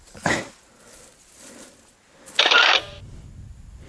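Cut willow branches and brush rustling and crackling as they are handled, with a short loud rustling burst about two and a half seconds in.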